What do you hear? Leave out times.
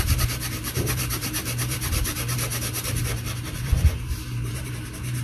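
Coloured pencil rubbing back and forth on paper, shading in a large area with quick, steady strokes.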